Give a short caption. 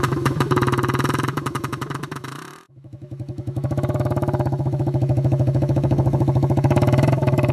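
Suzuki Raider 150 Fi's single-cylinder four-stroke engine running through an open-pipe exhaust with a Vmax elbow.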